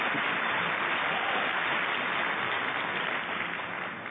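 Arena crowd applauding after a point, the clapping dying away near the end.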